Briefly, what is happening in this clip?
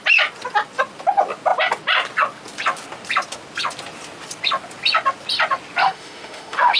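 Chukar partridges calling.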